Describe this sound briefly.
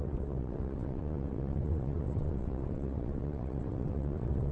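Steady low rumbling noise, even and unbroken, with no pitch, beat or sudden sounds.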